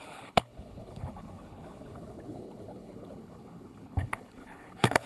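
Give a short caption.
Scuba regulator breathing underwater.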